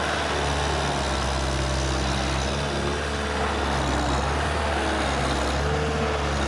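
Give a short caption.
Cat 279C compact track loader's diesel engine idling.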